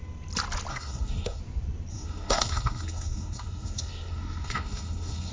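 Hands sloshing and splashing through shallow muddy water while groping for fish, with irregular wet splashes and squelches; the loudest comes about two seconds in.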